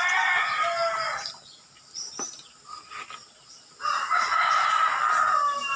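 A rooster crowing twice: a long crow at the start and a second, slightly longer one about three and a half seconds in, each trailing off downward at the end.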